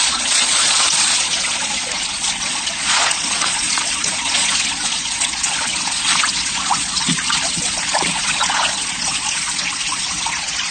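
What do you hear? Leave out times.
Shallow rocky stream trickling steadily over stones. A few brief, sharper sounds stand out.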